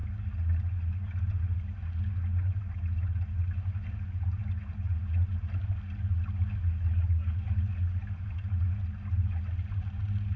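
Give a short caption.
Motorboat running steadily under way: a constant low engine drone with the wash of water along the hull.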